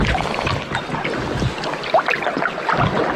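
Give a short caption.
Kayak paddle strokes, the blades dipping and splashing in shallow creek water.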